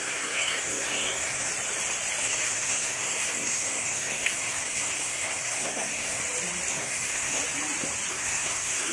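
Water pouring from a garden fountain and splashing steadily into a pond, with faint voices in the background.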